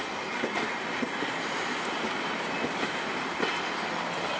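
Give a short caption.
Ferrocentral passenger coaches rolling past at speed: a steady rushing rumble of wheels on rail, with a constant irregular clatter as the wheels cross rail joints.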